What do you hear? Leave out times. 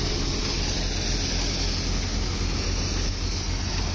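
Multicrop thresher running steadily while threshing wet mustard: a continuous low hum under a dense rush of noise.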